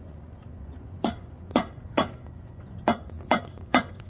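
Sharp metallic taps on a trailer wheel hub, six strikes spaced about half a second to a second apart, each ringing briefly: a hand tool striking a bearing race to seat it in the hub.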